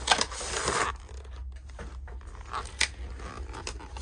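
A cardboard collector box being opened and its clear plastic blister tray lifted out: a burst of scraping and crinkling in the first second, then quieter plastic handling with a sharp click about three seconds in.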